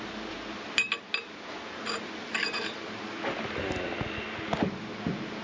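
Small porcelain coffee cups and saucers clinking, with a brass coffee pot handled on a stone tabletop. Several sharp, ringing clinks come close together in the first half, then softer knocks.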